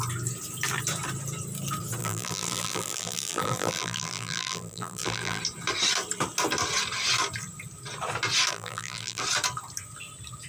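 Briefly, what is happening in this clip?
Kue bawang dough pieces sizzling and crackling in hot oil in an aluminium pot.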